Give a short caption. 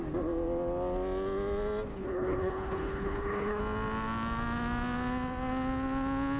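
Kawasaki Z900's inline-four through an aftermarket full-system exhaust under hard acceleration, heard from the rider's seat.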